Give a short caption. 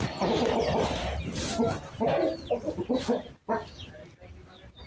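Backyard poultry, chickens and turkeys, clucking and calling on and off in short bursts, with some thin high falling chirps.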